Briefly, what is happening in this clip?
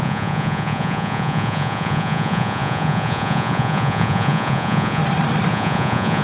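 Fiat Agri combine harvester running, its engine and machinery making a dense steady noise with a whine held through it, growing gradually louder.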